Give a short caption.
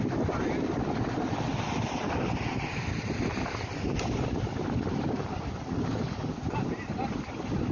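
Wind buffeting the microphone over the wash of sea waves against a rocky shore.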